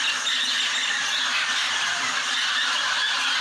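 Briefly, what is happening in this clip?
A large flock of mealy parrots calling all at once, a continuous din of overlapping squawks and screeches without pause.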